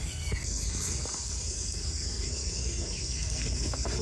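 A steady, high insect chorus that grows louder about half a second in, over a low rumble and a few faint clicks.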